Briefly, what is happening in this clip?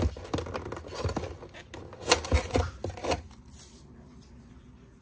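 Rustling and crinkling of makeup packaging being handled, with several sharp clicks and knocks among it.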